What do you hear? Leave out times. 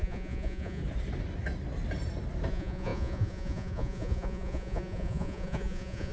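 Empty coal train rolling by.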